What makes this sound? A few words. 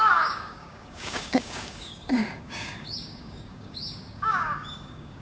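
crow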